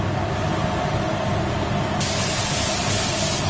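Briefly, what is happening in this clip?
Steady rushing hiss of a large aluminium pot of chicken biryani masala cooking over a strong flame.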